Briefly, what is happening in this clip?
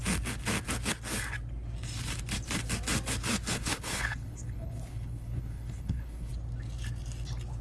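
Serrated kitchen knife sawing back and forth through a whole onion to cut very thin slices.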